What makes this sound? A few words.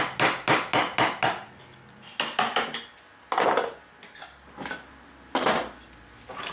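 mallet and gouge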